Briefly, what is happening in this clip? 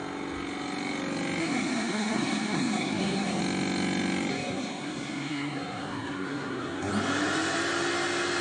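Portable carpet extraction machine running.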